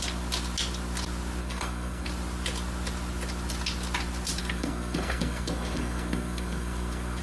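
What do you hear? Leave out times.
Fingertips rubbing and pressing glued-on tire lettering into a tire's rubber sidewall.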